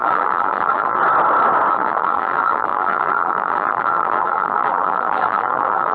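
Steady rush of wind and road noise on a bicycle-mounted camera while riding at speed.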